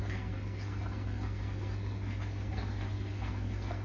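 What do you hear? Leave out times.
A steady low hum with faint scattered drips and ticks, after the flow of recirculating wort has stopped.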